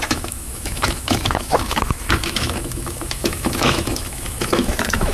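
Wires and plastic connectors being handled and fed through an opening in a car door: scattered light clicks and rustles, irregular throughout.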